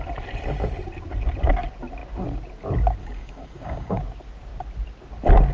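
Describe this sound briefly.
Muffled underwater sound picked up by a camera mounted on a speargun: a low, uneven water rush as the freediver swims.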